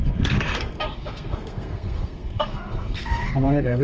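Chickens clucking, with a short call about two and a half seconds in and more calls near the end.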